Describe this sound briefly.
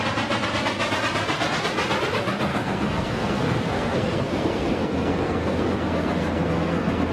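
Spokane, Portland & Seattle 4-8-4 steam locomotive No. 700 running under steam as it comes up and passes close by with a passenger train.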